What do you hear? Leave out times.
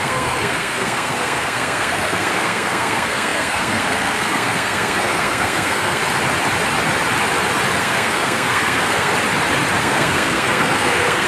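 Heavy rain pouring onto a paved, water-covered courtyard, a loud steady hiss of downpour splashing on the ground.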